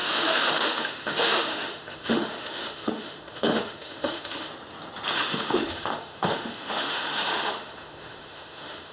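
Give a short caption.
Packing peanuts and plastic wrapping rustling and crunching as hands dig through a cardboard box, with many small crackles and clicks.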